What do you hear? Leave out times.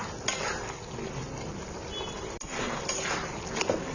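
A spatula stirring and scraping vegetables in a metal kadai, with irregular scrapes and knocks over the low sizzle of bottle gourd simmering in its own liquid.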